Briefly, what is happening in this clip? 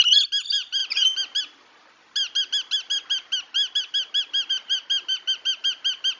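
An African elephant gives a short trumpet call.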